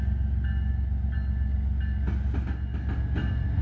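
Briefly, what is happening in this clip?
Union Pacific intermodal train led by an EMD SD70ACe diesel locomotive, its engine rumbling steadily as it approaches and passes close by. A grade-crossing bell rings at an even pace through most of the passage.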